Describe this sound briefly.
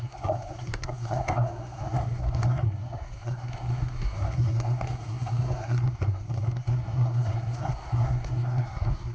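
Mountain bike riding fast over a rough dirt trail, picked up by a camera on the handlebar: a loud, steady low rumble with frequent rattling clicks and knocks from the bike jolting over the ground.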